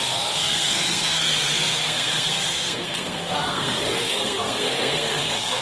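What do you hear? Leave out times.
A pack of two-stroke underbone racing motorcycles revving hard together, many engines buzzing and rising and falling in pitch at once.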